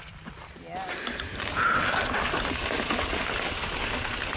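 Loose rock and dirt crunching and clattering on a rocky mountain-bike trail, starting about one and a half seconds in, over a low rumble.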